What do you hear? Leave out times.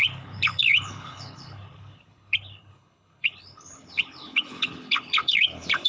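Striated grassbird singing.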